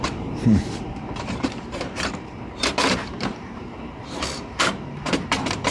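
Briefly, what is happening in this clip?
Plastic paper tray of a Canon printer being pushed and jiggled at the printer's front slot: a string of sharp plastic clicks and knocks.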